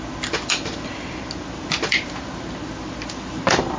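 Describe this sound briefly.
A handful of short, sharp clicks and light knocks from a lipstick tube and other makeup being handled, over a steady faint hiss.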